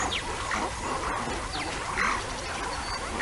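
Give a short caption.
Many short, high chirping calls from wild animals, scattered irregularly, over a faint steady background hum.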